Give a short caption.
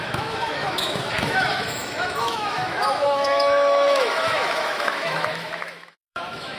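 Basketball game sound in a gym: a ball bouncing on the hardwood court amid a steady murmur of crowd voices.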